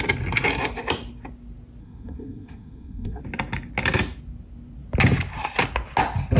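Plastic clicks, taps and rattles of a Winsor & Newton watercolour palette case as half-pan paints are pressed into its tray and the case is handled. The clicks come in irregular clusters, a short one about four seconds in and a denser run from about five seconds on, with the sharpest clicks near the end.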